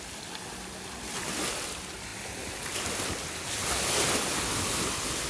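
Small river waves washing onto the shore, with wind buffeting the microphone. The wash swells louder in the second half.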